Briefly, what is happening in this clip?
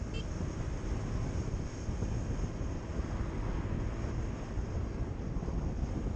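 Wind buffeting the microphone while riding a Piaggio Beverly 200 scooter at road speed, with the scooter's engine running underneath.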